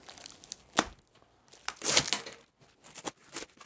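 Plastic packing strap and clear plastic wrap being pulled off a cardboard shipping box: a sharp click about a second in, then tearing and crinkling of the plastic against the cardboard.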